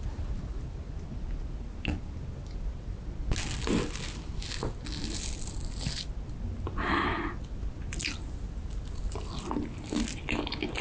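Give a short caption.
Close-miked eating of soft layered cream cake: chewing and lip smacks, with a spoon clicking and scraping against a clear plastic cake box.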